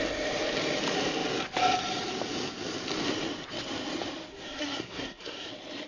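Rough scraping and rubbing on aerated concrete blocks as a man works the top of a block wall by hand, with a few light knocks. It fades out near the end.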